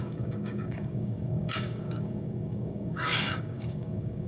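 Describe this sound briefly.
Plastic beads and plastic lacing cord being handled during beading.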